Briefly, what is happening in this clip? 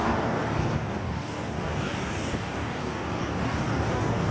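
Jet airliner engines passing low overhead on approach, a steady loud rush of jet noise with a wavering, sweeping tone as the aircraft goes by. The sound jumps abruptly in level several times where the recording is cut.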